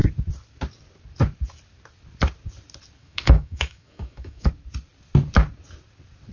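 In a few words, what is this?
slime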